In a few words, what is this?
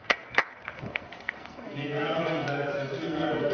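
tone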